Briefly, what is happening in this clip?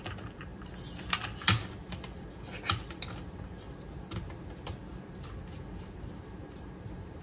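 Irregular light clicks, taps and a few sharper knocks of small items being handled on a kitchen counter, with two brief scratchy passages.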